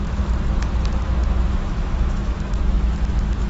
Abbaye de La Cambre, Ixelles/Elsene, Brussels - snow in bush, drone